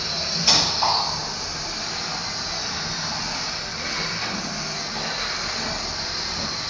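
Antweight combat robots' small electric motors whirring steadily as the robots shove against each other, with a sharp impact about half a second in.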